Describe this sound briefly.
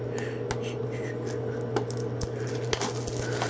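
A shrink-wrapped plastic Blu-ray case being handled and unwrapped, with scattered clicks and crinkles of plastic over a steady low hum.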